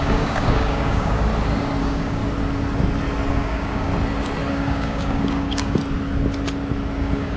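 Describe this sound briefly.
A crane's engine running steadily, with a constant low hum and a few light clicks and knocks over it.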